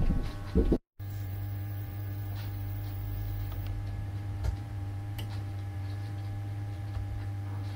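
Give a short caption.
Gauge O model locomotive tender being backed slowly onto a van: irregular small metallic clicks and knocks of wheels, couplings and buffers over a steady low electrical hum.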